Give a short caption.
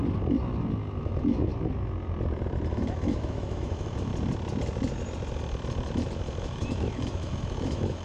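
Beta enduro motorcycle's engine running at low revs under light throttle, uneven, with many short blips, heard close from the rider's own bike.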